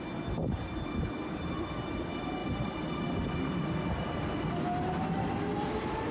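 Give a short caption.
Double-deck electric commuter train pulling away from a platform.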